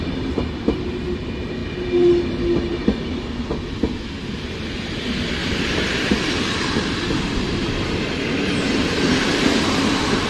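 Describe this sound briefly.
PKP Intercity passenger coaches rolling past a station platform as the train arrives, a steady rumble with wheels clicking over rail joints.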